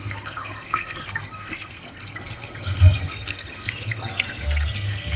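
Water from a hose trickling and splashing into a glass aquarium, with many small drips and plinks.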